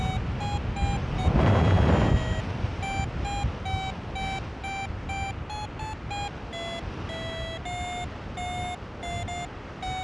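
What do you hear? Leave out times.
Paragliding variometer beeping: a run of short tones whose pitch steps up and down, the audio signal that the glider is climbing.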